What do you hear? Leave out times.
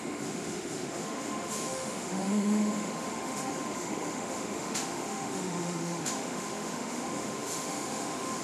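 Tunnel car wash machinery running.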